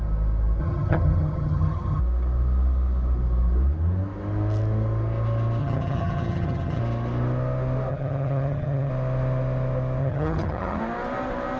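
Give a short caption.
Peugeot 106 S16 rally car's four-cylinder engine heard from inside the cabin.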